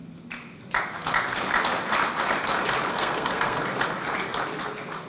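Audience applauding, starting about a second in and easing off slightly toward the end.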